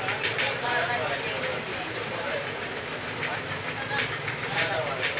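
Indistinct voices over steady background noise, with a few short sharp clicks.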